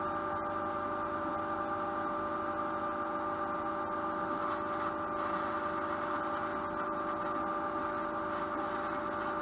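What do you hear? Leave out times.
Steady electrical hum made of several fixed tones.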